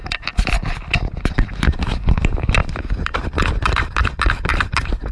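Rapid, irregular knocking and rattling from a GoPro strapped to a pug's back as the dog scampers around, several knocks a second.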